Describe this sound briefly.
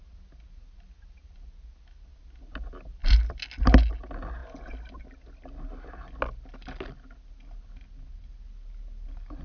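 Lures being pulled past an underwater camera: a steady low rumble of water moving over the housing, with scattered clicks and rattles.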